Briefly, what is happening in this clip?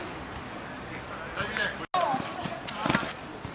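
A football being kicked during five-a-side play: several sharp thuds.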